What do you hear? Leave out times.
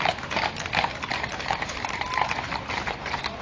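Hooves of several carriage horses clip-clopping on asphalt as a line of horse-drawn carriages passes, many overlapping hoofbeats in an uneven, continuous patter.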